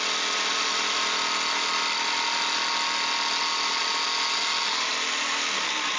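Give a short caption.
Bosch jigsaw with a PMMA blade cutting acrylic sheet at a higher speed setting: a loud, steady motor whine with blade rasp that starts abruptly.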